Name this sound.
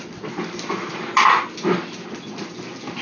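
dog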